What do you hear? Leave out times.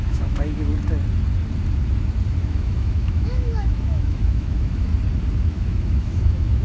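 Airliner cabin noise as the jet moves on the ground.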